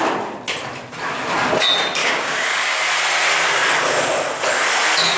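A handheld electric power tool working against a concrete ceiling, running loud and steady. It starts about a second in, after a few short knocks.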